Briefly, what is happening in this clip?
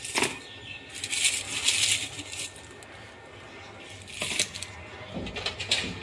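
Onions being taken by hand from a plastic basket and dropped into a plastic bowl: rustling of papery onion skins, with a few separate knocks of onions against plastic.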